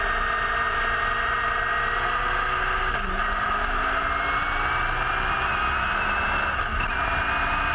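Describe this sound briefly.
The Repco 830 V8 of a 1969 Brabham BT31 racing car running hard at speed, heard onboard. Its note climbs steadily as the car accelerates.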